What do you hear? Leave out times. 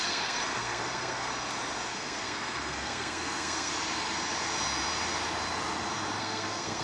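A Bombardier CRJ-200 regional jet's two rear-mounted General Electric CF34 turbofans running at taxi power: a steady jet whine, with high tones over a broad rush.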